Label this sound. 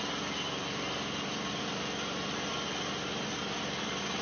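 engine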